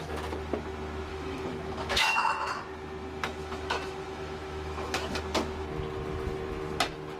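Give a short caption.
Commercial kitchen clatter: plates and metal utensils clink and knock now and then.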